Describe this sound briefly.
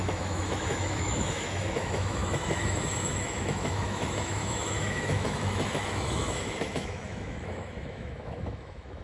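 JR Hokkaido KiHa 261 series diesel limited express passing close by, its diesel engines rumbling deeply, with wheel clatter and thin high squeals from the wheels on the rails.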